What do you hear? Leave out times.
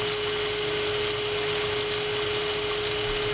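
Handheld cyclonic vacuum cleaner running steadily: an even rush of air with a constant motor hum and a faint high whine over it, no change in speed.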